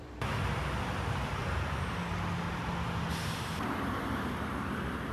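Road traffic noise, a steady rumble and hiss of passing vehicles, cutting in suddenly under half a second in after quiet room tone.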